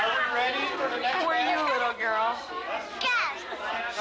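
Children's voices and chatter, high-pitched and overlapping, with one high falling squeal about three seconds in.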